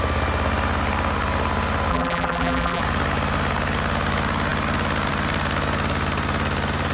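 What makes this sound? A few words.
tractor engine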